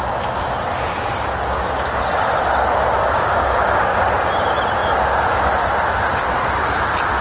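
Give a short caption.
Steady outdoor background hiss with scattered faint, high-pitched chirps.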